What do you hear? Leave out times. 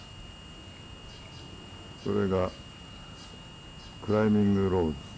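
A person's voice in short utterances.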